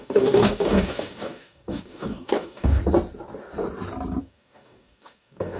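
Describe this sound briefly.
A green cardboard box being handled and moved aside.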